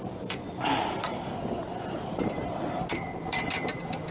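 Scattered light clicks and taps from footsteps and handled gear on wooden dock planks, with a quick cluster of clicks a little after the middle.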